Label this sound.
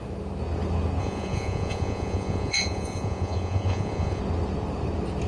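spoon and bowl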